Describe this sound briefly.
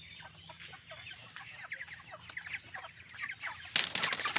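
Broiler chickens packed in plastic crates shifting and clucking, with short bursts of wing flapping now and then.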